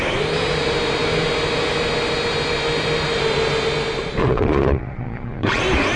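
M:TECH Sky Drone Plus quadcopter's motors and propellers whining steadily, with a brief dip in pitch just after the start. About four seconds in come loud knocks as the drone hits the floor; the whine cuts out for about half a second, then the motors spin back up.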